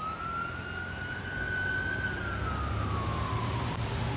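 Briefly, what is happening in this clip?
Emergency vehicle siren on wail.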